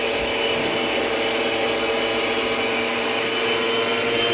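Electric stand mixer running at a steady speed, its motor whine holding one pitch as the beaters churn through cream cheese and pumpkin.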